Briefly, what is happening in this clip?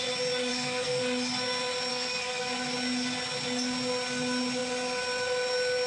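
CNC wood router spindle running at a steady speed, a continuous whine, while its bit carves a relief into a wooden board.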